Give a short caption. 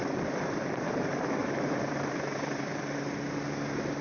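BK 117 rescue helicopter lifting off and climbing away, its rotor and twin turbines at full power. Rotor downwash gusts across the microphone as it lifts off.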